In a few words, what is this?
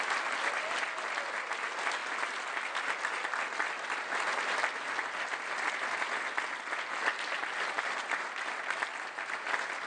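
applause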